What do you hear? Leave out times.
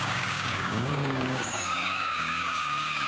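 Nissan 240SX drift cars' SR20 four-cylinder engines revving up and down over and over, with long stretches of tyre squeal as the cars slide sideways.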